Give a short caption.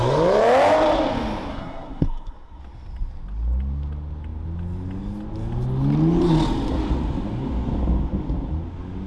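Toyota A90 Supra with a straight-pipe titanium exhaust accelerating hard in about four pulls, the engine note rising with the revs each time and dropping off between them.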